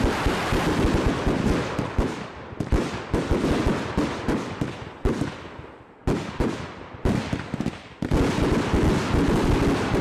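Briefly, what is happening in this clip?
Daylight fireworks battery firing.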